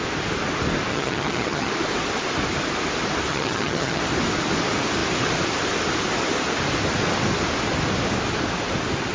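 Shallow stream running over rocks and stones: a steady rush of water with no breaks.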